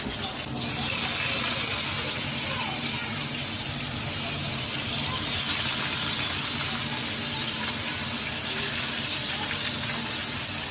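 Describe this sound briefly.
Cut-up octopus stir-frying in a hot pan.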